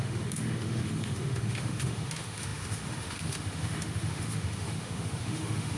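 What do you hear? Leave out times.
Steady low outdoor rumble, with scattered short crackles from a snack-chip bag being handled.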